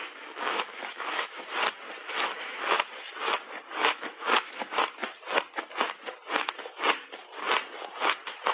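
Refrozen mixed-berry block ice being chewed with big bites, a quick run of crisp crunches, about two to three a second, close to the microphone.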